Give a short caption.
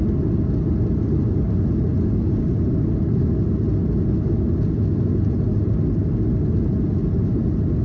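Airliner takeoff heard from inside the cabin.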